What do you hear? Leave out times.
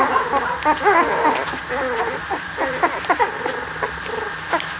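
Litter of 13-day-old Samoyed puppies whimpering and squeaking.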